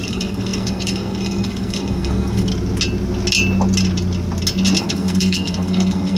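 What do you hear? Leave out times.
Vehicle engine running at a steady pitch while driving over a dirt road.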